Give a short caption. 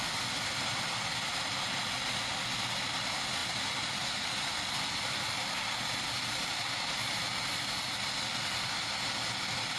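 AgustaWestland HH-101A Caesar helicopter running at ground idle, its turbine engines giving a steady hiss with a faint whine that does not change.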